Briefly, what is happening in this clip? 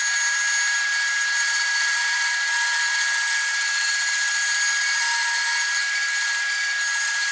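Baileigh WBS-14 14-inch band saw running and cutting through hard maple boards, a steady whine with the hiss of the blade in the wood.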